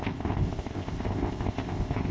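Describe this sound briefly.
Heavy surf breaking and washing ashore, with strong wind buffeting the microphone.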